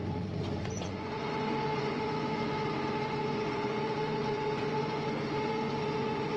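Farm tractor's diesel engine running steadily under load while pulling a disc through corn stubble, a steady drone with a whine over it, a little louder from about one and a half seconds in.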